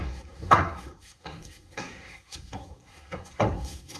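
Steel front coil spring being handled into the suspension: a few irregular knocks of metal on metal with scraping between, loudest at the start and about a second in, with another knock near the end.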